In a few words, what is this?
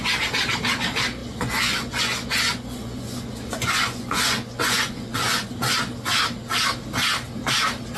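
dough whisk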